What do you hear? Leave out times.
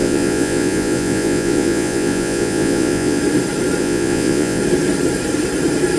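Gas forge burner running steadily, a constant rush of flame, while a steel knife blank heats to a dull red for normalising.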